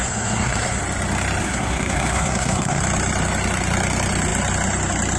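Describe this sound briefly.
Sonalika Sikander 47 RX 4WD tractor's diesel engine running steadily as it works through a wet paddy field, growing gradually louder as it comes closer.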